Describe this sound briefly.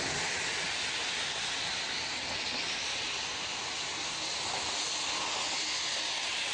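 Cars driving past on a wet street, their tyres hissing on the wet pavement.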